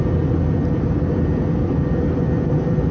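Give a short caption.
Steady cabin drone of an Airbus A321 airliner, its IAE V2500 engines running at a constant setting, heavy in the low end with a faint high whine over it and no change in pitch or level.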